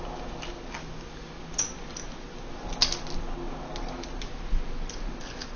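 Scattered small metal clicks and taps of a bolt and hand tool being worked into the muffler mount of a Go Ped scooter's small engine, over a steady low hum.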